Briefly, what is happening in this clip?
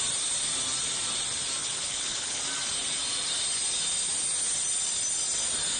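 Handheld electric angle grinder with a cutting disc running continuously as it cuts along a flat white board: a steady high-pitched motor whine over the grinding noise of the disc in the material.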